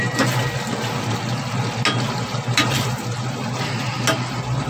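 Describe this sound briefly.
A spoon stirring pork ribs simmering in sauce in a metal pot, with three sharp clinks of the spoon against the pot.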